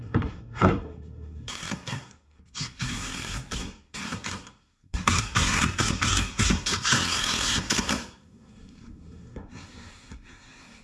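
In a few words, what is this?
power drill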